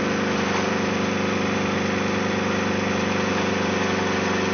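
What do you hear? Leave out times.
Wood chipper running steadily.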